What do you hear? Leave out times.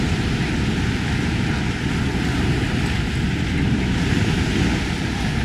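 Small surf breaking and washing up the beach, with wind rumbling on the microphone. It makes a steady, even rush of noise that is heaviest in the low end.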